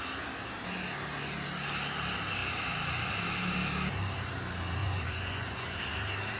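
Pet grooming vacuum running steadily while its brush head is drawn through a dog's long coat: a steady high whine over a rushing hiss, with a lower rumble that shifts as the brush moves through the fur.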